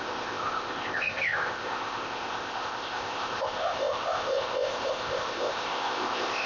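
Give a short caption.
Outdoor background hiss with an animal calling.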